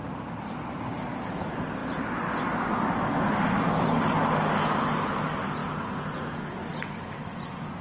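A vehicle passing by: its sound swells to a peak midway and fades away. Faint bird chirps sound throughout, and a single sharp knock comes near the end.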